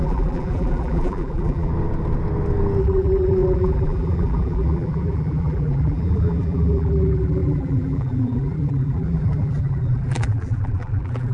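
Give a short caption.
Honda Gold Wing's flat-six engine running at road speed under wind and road noise.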